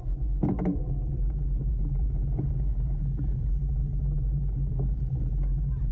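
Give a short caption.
Steady low rumble of wind and rolling tyres on a camera mounted on a bicycle riding a dirt singletrack.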